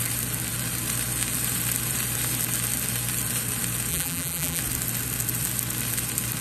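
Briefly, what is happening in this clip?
Swordfish steak frying in hot oil in a cast-iron skillet, a steady sizzling hiss with a low hum underneath.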